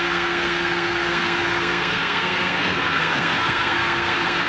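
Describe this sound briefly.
Freightliner recycling truck's engine running as the truck drives slowly past and pulls up, its pitch rising and falling as it moves off and slows.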